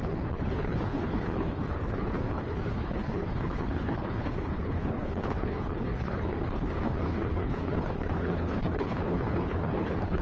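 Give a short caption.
Loud wind noise on the microphone over the 2010 Triumph Bonneville T100's 865 cc parallel-twin engine running steadily while riding in traffic.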